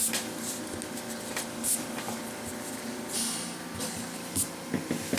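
Graphite pencil and eraser working on sketch paper on a table: soft rubbing and scratching with a few light taps, the sharpest two near the end, over a steady low hum.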